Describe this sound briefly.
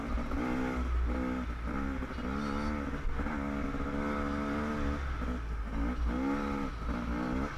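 Dirt bike engine revving up and down over and over as the rider works the throttle and gears on a trail, with a steady low rumble of wind on the helmet microphone.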